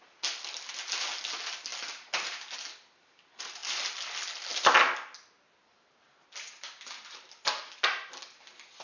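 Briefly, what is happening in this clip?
Plastic candy wrappers crinkling and rustling as a toddler's hands rummage through a bowl of wrapped fun-size candy bars, in three bursts of crackling with a short pause in between.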